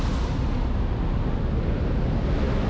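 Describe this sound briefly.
Loud, steady rush of wind and aircraft engine noise through the open roll-up door of a skydiving jump plane in flight.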